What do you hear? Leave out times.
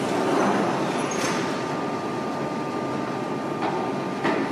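Jubilee line 1996 Stock tube train standing at the platform with a steady electrical hum.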